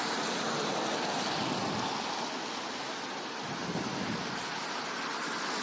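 Cars passing on a wet road: tyres hissing on the wet asphalt, rising and falling as the cars go by, then cutting off suddenly near the end.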